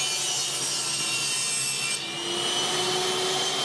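Table saw running and cutting marine plywood, a steady whine with sawing noise. The sound changes abruptly, with a brief dip in level, about two seconds in.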